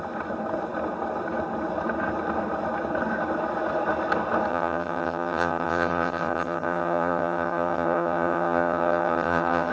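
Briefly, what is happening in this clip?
Live-steam 1/8-scale Class 23 locomotive on 7¼-inch gauge track running past with a continuous rumble of wheels on rail.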